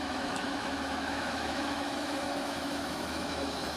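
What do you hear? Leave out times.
JCB tracked excavator's diesel engine running steadily under load while it digs.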